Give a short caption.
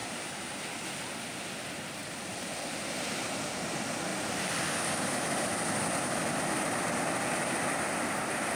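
Pacific Ocean surf breaking and washing up a sandy beach: a steady rush of water that swells and eases.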